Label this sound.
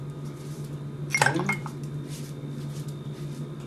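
ice cube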